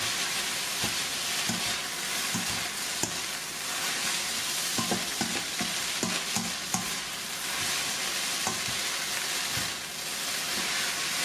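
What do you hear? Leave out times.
Rice noodles, egg and Chinese cabbage sizzling in a hot oiled wok as they are stir-fried, a steady frying hiss with many small clicks and scrapes of a plastic spatula against the pan.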